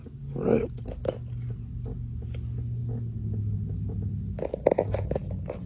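A low, steady hum inside a car cabin, with a brief murmur about half a second in and a few light clicks and handling rustles near the end.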